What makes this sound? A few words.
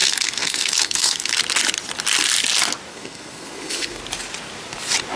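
foil wrapper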